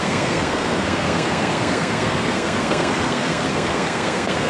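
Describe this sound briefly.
Small, muddy creek running high over rocks in a whitewater riffle: a steady, even rush of water.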